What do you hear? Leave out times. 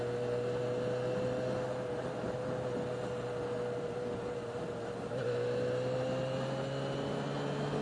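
Yamaha XJ6 motorcycle's inline-four engine running at a steady cruise, with road and wind noise, heard from a helmet-mounted camera.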